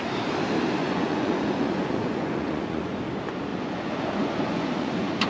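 Surf rushing onto a beach with wind, a steady wash of waves that swells about half a second in. A short click near the end.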